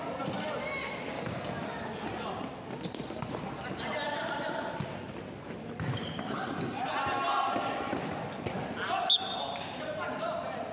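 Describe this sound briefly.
Futsal match in an echoing indoor hall: players and onlookers shouting over the thuds of the ball being kicked and bouncing on the court.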